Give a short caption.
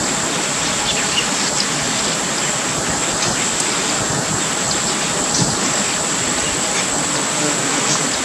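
Steady grassland ambience dominated by a continuous high insect drone.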